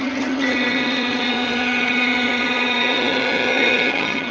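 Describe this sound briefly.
Train sounds.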